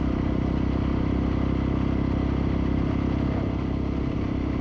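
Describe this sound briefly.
Dirt bike engine running steadily while riding at an even speed.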